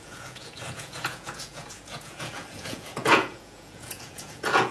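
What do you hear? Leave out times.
Kitchen knife slicing raw beef liver on a wooden cutting board.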